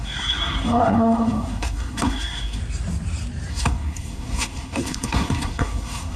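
A hoof-trimming knife cutting through the thick horn of an overgrown donkey hoof, with a series of sharp, irregular cracks, the loudest about two seconds in. Near the start there is a brief steady pitched tone.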